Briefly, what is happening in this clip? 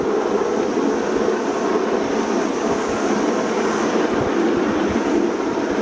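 Ride-on live steam miniature train running along its track, heard from aboard: a steady rumble of small wheels on rail with irregular clicking over the rail joints.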